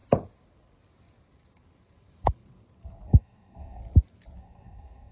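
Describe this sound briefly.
A metal spoon knocking against a ceramic plate and bowl while scooping and spreading a mayonnaise sandwich filling onto bread.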